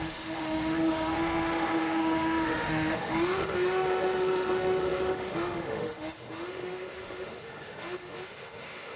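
Drifting car held at high revs: a sustained, steady high engine note with brief dips, mixed with the hiss and squeal of spinning tyres, growing fainter over the last few seconds as the car moves off.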